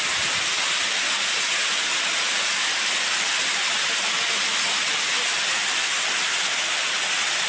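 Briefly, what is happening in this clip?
A steady, even hiss of background noise, with faint low rumbles now and then.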